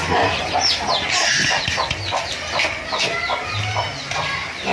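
Chickens clucking in short repeated calls, with a few soft knocks and rubbing from a loudspeaker being handled.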